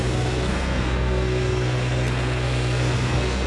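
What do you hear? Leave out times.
Shotcrete spraying rig running.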